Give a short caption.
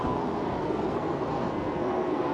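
Wind and road noise from riding an electric scooter.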